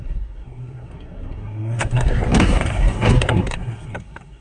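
Car collision heard from inside the cabin: about two seconds in, a sudden loud burst of crunching and knocking that lasts under two seconds. A low engine and road rumble runs beneath it.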